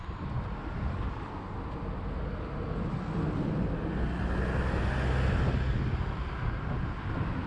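Wind rushing over the microphone of a bike-mounted action camera, with street traffic. A car passes in the middle, its tyre and engine noise swelling and then fading.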